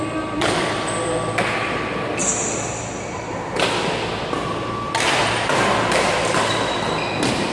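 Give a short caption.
Badminton rackets striking shuttlecocks on several courts at once: irregular sharp smacks, echoing in a large hall.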